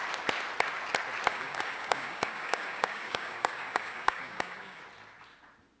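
Audience applauding, with one set of hands clapping close by in a steady rhythm of about three claps a second. The applause dies away near the end.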